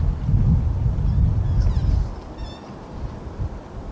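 Low rumbling noise outdoors for the first two seconds or so. Then, about two and a half seconds in, a short high-pitched animal call.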